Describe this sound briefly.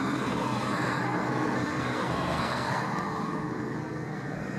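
Highway traffic.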